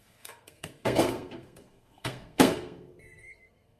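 Kenwood microwave oven being handled: a few knocks and rustles, then the door shuts with a sharp thump about two and a half seconds in, and a keypad beep sounds near the end.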